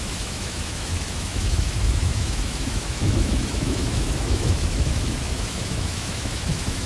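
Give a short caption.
Steady hiss of rain with a low rolling rumble of thunder.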